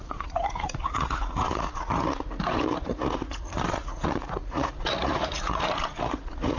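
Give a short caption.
Hard ice chunks coated in matcha powder being bitten and chewed close to a clip-on microphone: a loud, continuous run of sharp, rapid crunches.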